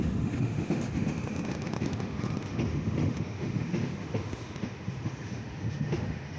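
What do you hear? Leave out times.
Z22500 double-deck electric train running in toward the platform: a low rumble with scattered clicks over the rail joints and a faint high whine.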